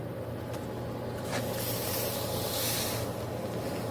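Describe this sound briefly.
Steady low mechanical hum, with several bursts of rustling over it.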